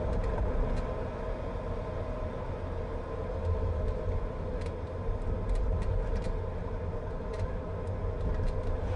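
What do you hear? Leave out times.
Car driving on a wet road: a steady low rumble of engine and tyres, with scattered sharp ticks throughout.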